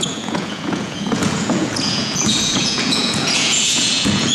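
Basketball shoes squeaking on a hardwood court, the high short squeaks coming thick from about two seconds in, with a ball bouncing.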